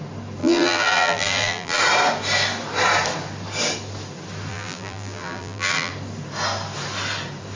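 A young woman gasps sharply, then breathes in ragged, distressed breaths that come fainter and further apart.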